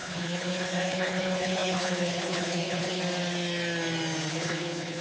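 Racing motorcycles' engines held at high revs, a loud, steady buzzing whine that rises slightly in pitch just after the start and eases down a little about four and a half seconds in.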